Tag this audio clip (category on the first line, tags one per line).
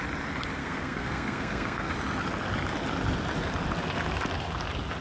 Soundscapes > Urban
car
tampere
vehicle